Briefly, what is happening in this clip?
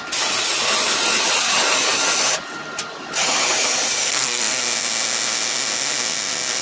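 Wire-feed (MIG) welder arc crackling steadily as beads are laid on a steel exhaust pipe joint.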